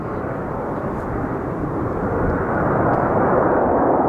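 Aermacchi MB-339 jet's turbojet engine, a steady rushing roar as the jet flies overhead in a climb, growing louder in the second half.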